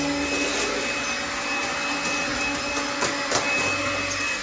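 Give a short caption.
Cordless stick vacuum running steadily as it sucks up wood debris, with small clicks and knocks throughout.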